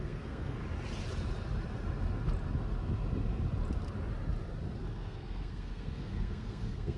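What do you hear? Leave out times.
Car road noise heard from inside the cabin while driving on wet pavement: a steady low rumble with tyre hiss.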